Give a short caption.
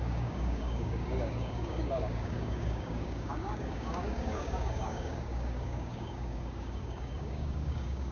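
Street traffic.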